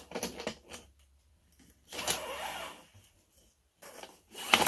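Hands handling and tying cord on a wooden steering-shaft drum: small clicks and rubbing, about a second of rustling cord about two seconds in, and a sharp knock near the end.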